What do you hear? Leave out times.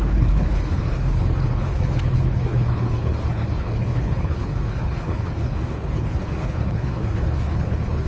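Steady low rumble of a vehicle heard from inside its cabin: engine and snow tires running on a snow-covered road.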